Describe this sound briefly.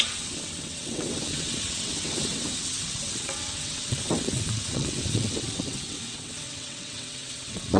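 Vegetables sizzling steadily in a hot cast iron skillet over a charcoal kamado fire, with ingredients tipped in from metal bowls. Occasional short knocks and clinks of bowl and utensils against the pan.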